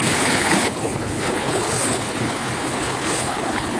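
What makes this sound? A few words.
stream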